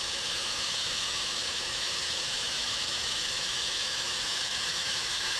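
Steady, even hiss with no distinct event in it.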